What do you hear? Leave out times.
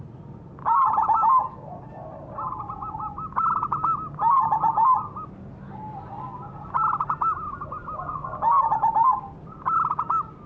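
Zebra doves (perkutut) singing back and forth.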